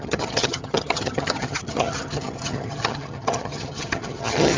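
Cardboard parcel being opened by hand: fingernails scratch and pick at packing tape with a run of crackling clicks, then a louder rip near the end as the tape and flap are torn open.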